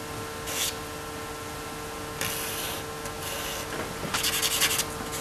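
A charcoal stick scraping across drawing paper in several short shading strokes.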